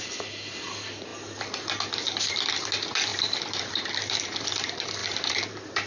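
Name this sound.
spoon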